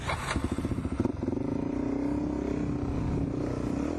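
Suzuki DR-Z400E single-cylinder four-stroke dirt bike engine running while riding, the revs climbing a little to a steady note and easing off near the end. A brief rattle about half a second in.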